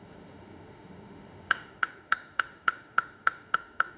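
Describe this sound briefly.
Table tennis ball bounced on the bare wooden face of a Butterfly Harimoto Innerforce ALC blade.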